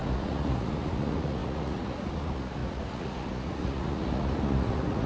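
Sea surf washing onto a sandy beach, a steady rush of water, mixed with wind buffeting the microphone.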